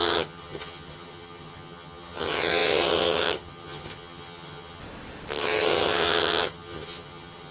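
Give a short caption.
A nine-week-old Bernese Mountain Dog puppy snoring in its sleep.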